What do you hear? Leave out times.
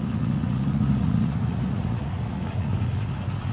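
Small narrow-gauge steam locomotive working hard up a grade with its train, exhaust chuffing and wheels running on the rails.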